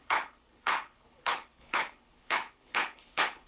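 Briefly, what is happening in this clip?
Tok sen massage.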